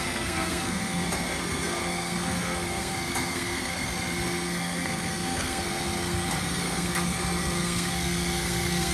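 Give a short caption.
Mazak Variaxis 630-5X machining center running as its tilting trunnion table swings, a steady machine hum made of several tones, with a few faint ticks.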